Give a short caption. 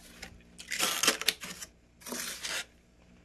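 A plastic spoon scraping and crunching thick frost inside a freezer, in scattered short scrapes.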